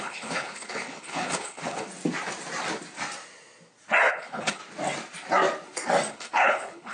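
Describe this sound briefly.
Small dog barking in short, loud outbursts during a zoomies fit of excited play.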